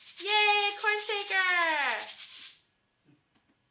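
A woman's voice holding a high, drawn-out call that slides down at the end, over a fast, even rattling of a hand-held shaker. It stops under three seconds in.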